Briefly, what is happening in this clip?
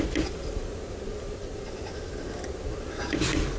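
Small metal clicks and light scraping as a helical thread insert is wound into a stripped threaded hole in a camera body with its installation tool.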